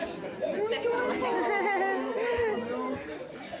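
Overlapping chatter of several voices, children and adults talking at once, in a large room.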